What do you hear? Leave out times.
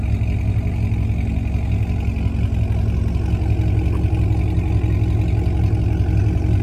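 Dodge Charger Hellcat's supercharged 6.2-litre Hemi V8 idling low and steady at the drag-strip start line.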